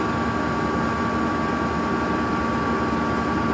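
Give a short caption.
Rear-loader garbage compactor truck running its hydraulic packer.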